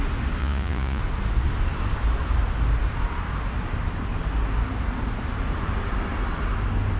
small park with playground nearby noisy street, birds vs. cars
the city, the country & me: june 8, 2012